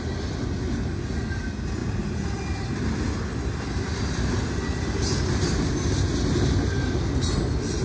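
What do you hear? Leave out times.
Double-stack container well cars of a Norfolk Southern intermodal freight train rolling past: a steady, loud rumble with the clickety-clack of wheels over the rail joints, and a few short high-pitched wheel squeals.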